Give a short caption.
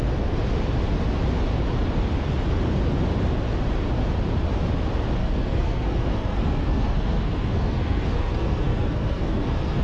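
Steady road noise of a car on the move: tyre rumble and wind, holding an even level.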